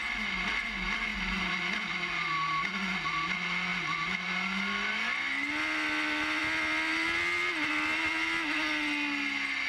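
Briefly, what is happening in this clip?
Suzuki Hayabusa inline-four motorcycle engine of a rallycross crossbuggy, heard from the cockpit at race pace. The revs rise and fall again and again through shifts and lifts.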